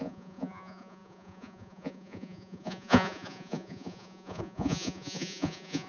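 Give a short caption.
Scattered clicks and knocks of pliers and a plastic O-Cedar spin-mop bucket being handled.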